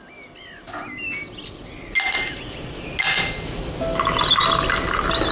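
Two sharp clinks of ice cubes dropping into a glass tumbler, about a second apart, then fizzy liquid poured over the ice, pouring and fizzing, with faint birdsong chirping behind.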